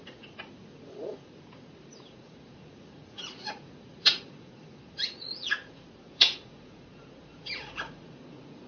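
African grey parrot making about six quick clicks, then, from about three and a half seconds in, a string of short, sharp whistles and squeaky calls, some sliding up or down in pitch.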